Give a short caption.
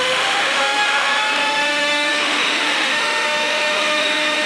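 Shop dust collector running steadily.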